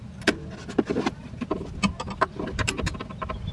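Irregular light metallic clicks and taps of a flare-nut wrench on a rear brake line fitting as the fitting is worked until it breaks loose.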